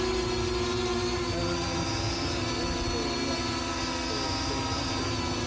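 Parrot Anafi quadcopter hovering, its four propellers giving a steady buzz with a high whine that wavers slightly in pitch.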